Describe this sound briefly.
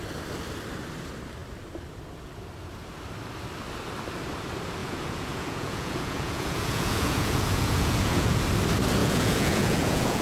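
Underwater ambience picked up by a camera in its housing.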